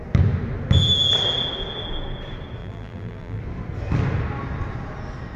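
Ball thuds with a hall echo as a volleyball is played, and a referee's whistle blown once, a long steady blast starting about half a second in. Another ball thud comes near the end.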